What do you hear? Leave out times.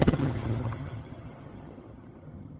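Aerial fireworks shells bursting.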